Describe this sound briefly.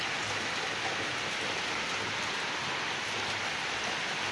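Heavy rain falling steadily on corrugated metal roofs and a flooded paved yard.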